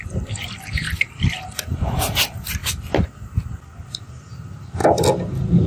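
The last of a liquid being poured into a long steel trough, then scattered clicks and knocks of the katana blade against the metal trough as it is laid in, the loudest about five seconds in. A low steady rumble sets in at the same time.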